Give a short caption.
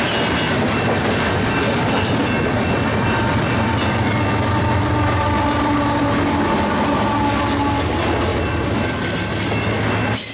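Intermodal freight train of double-stack container and trailer spine cars rolling past close by: a steady, loud rumble and rattle of wheels over the rails.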